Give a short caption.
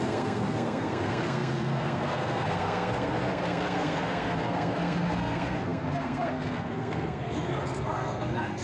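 A field of winged sprint cars with V8 engines running on a dirt oval.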